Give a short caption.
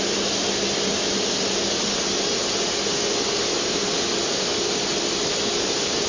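Diaper and sanitary napkin production line machinery running, a steady loud hiss with a constant mechanical hum.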